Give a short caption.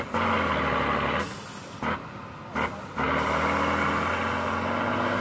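Diesel engine of a Tatra 6x6 trial truck revving hard under load as it climbs a steep mud slope.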